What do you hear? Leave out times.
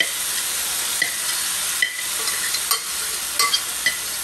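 Chunks of raw meat searing in hot oil in a granite-coated frying pan.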